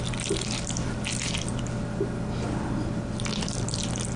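Chopsticks stirring moist, saucy jjajang ramyeon noodles with a broken fried egg in a bowl: soft wet squishing and sticky noodle sounds in a few short spells, about half a second in, around a second and a half, and near the end.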